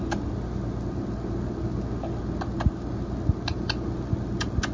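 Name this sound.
parrot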